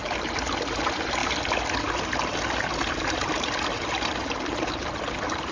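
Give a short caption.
Water of a stream or small river flowing and trickling steadily.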